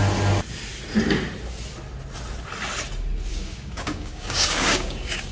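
A steady low hum cuts off under half a second in. It is followed by quieter scattered rustles and brief scrapes as a hand handles the plastic-film-wrapped machine in its foam-lined wooden crate.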